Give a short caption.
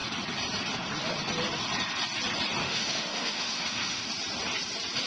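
Engines of a large radio-controlled four-engine jet transport model at full power on its takeoff run.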